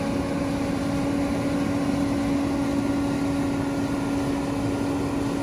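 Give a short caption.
John Deere 9500 combine harvester running steadily while cutting wheat: a constant diesel engine and machinery drone with a steady, unchanging hum.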